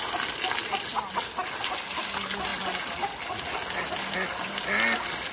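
Water from a garden hose spraying in a steady hiss, splashing onto an alpaca and wet ground, with chickens clucking now and then.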